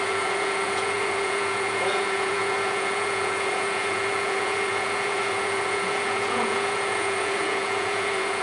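CNC milling machine running with its spindle turning an end mill: a steady machine hum with one clear held tone, as the tool is brought to the left edge of the workpiece to find its position.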